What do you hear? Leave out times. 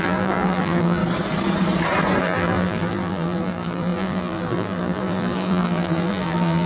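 Twin-shaft shredder running steadily with a motor hum.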